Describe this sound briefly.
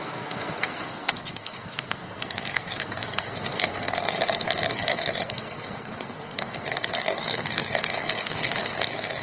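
Camp coffee being made: water is poured from a plastic bottle into a small stainless gooseneck kettle on a gas camping stove. Later, hot water is poured from the kettle's spout over a drip coffee bag in a mug.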